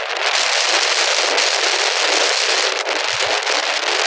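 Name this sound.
ocean surf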